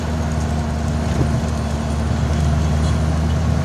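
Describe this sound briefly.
Vehicle engine and road noise heard from inside the cabin while driving, a steady low hum that swells and eases several times with speed.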